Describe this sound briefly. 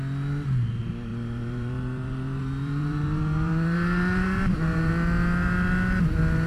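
2024 Triumph Street Triple RS's inline three-cylinder engine through an SC Project S1 exhaust, accelerating through the gears.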